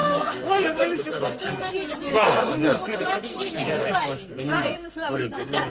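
Several people talking and exclaiming at once in lively, overlapping chatter, with one voice rising loudly about two seconds in.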